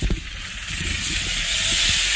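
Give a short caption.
Suzuki Jimny crawling over dry sand and scrub: its 1.5-litre four-cylinder engine runs low under a steady hiss of tyres and brush, with wind rumbling on the microphone.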